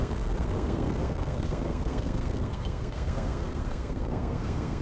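Loud, steady wind buffeting on the camera microphone of a Yamaha Mio Aerox scooter riding at speed, a rumbling rush strongest in the low end.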